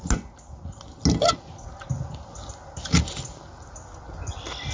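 A fork clicking against a plate: a few sharp clicks, the loudest about a third of a second in, then more around a second and a half and three seconds in.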